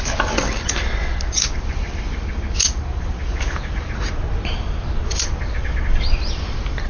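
Shock-corded tent pole sections being snapped together: a few sharp clicks, the loudest about three seconds in, with faint handling rattles between them.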